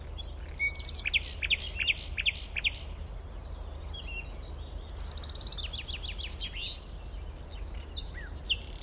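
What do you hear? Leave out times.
Birds singing in bursts of rapid, high repeated notes, with scattered single chirps between them and a steady low hum underneath.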